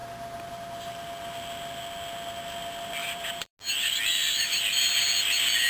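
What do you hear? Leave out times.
Receiver audio from an amplified crystal set turned into an 80-metre direct-conversion receiver by a 3.5 MHz beat frequency oscillator: hissy band noise with indistinct single-sideband amateur voices.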